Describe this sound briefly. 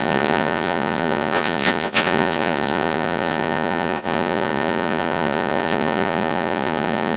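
A steady mechanical hum with a faint fixed whine, like a kitchen fan, broken by several short sudden dropouts. Now and then there are brief crinkles of a plastic pack as the squid is unwrapped and handled.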